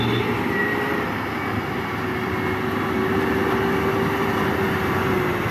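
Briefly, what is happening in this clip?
Heavy dump trucks' diesel engines running and driving on a construction site, a steady low rumble that rises and falls.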